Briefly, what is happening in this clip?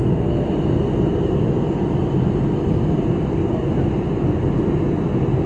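Steady cabin noise of an airliner in its climb-out: the drone of the jet engines and rushing airflow, heavy and low, with a faint steady whine above it.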